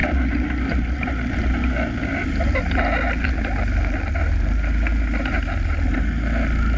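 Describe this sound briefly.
ATV engine running steadily under way on a dirt trail, heard close up from a camera mounted on the quad itself.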